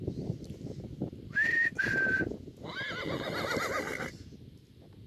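Horse whinnying close by: a loud, high, steady-pitched opening about one and a half seconds in, broken by a short gap, then a longer call that wavers up and down and stops about halfway through.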